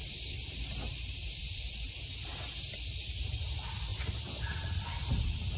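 Steady high-pitched insect chorus droning in the woods, with a few faint knocks near the end.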